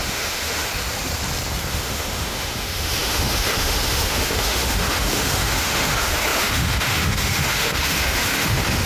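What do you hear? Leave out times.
Water splashing from a garden fountain jet and a small cascade into a stone pond.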